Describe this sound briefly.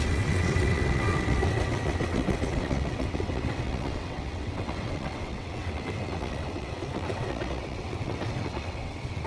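A freight train of container wagons passes close by, with a heavy rumble and wheels clacking and knocking over the rail joints.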